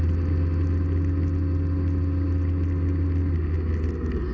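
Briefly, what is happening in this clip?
Motorcycle engine running steadily under load, heard from on board with road and wind rush.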